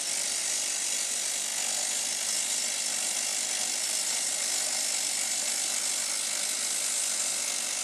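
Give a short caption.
Drillcom RD32 rock drill percussion-drilling a 70 mm hole into hard granite with a button bit: a loud, steady, dense din that stays unchanged throughout.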